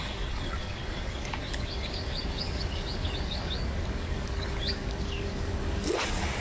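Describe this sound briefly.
Shoreline ambience: water lapping under a low rumble.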